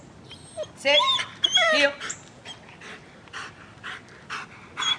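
German shepherd whining in two high, wavering cries, then panting in quick breaths while walking at heel.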